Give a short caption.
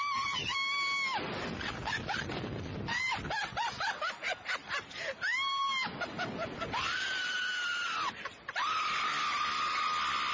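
Two riders on a Slingshot reverse-bungee ride screaming: a rapid string of short, high-pitched screams.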